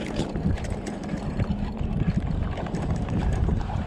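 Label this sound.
river water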